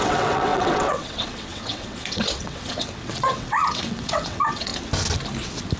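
Ten-day-old border collie puppies giving short, high squeaks and whimpers while the mother dog noses at them, with soft shuffling and licking. A steady hum stops about a second in.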